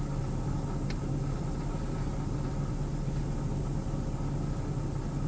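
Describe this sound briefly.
Steady low engine hum, unchanging.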